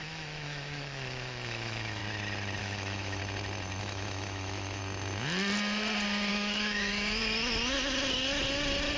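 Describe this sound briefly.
Small nitro glow engine of an RC monster truck revving up and down as it drives, heard close from a camera mounted on the truck.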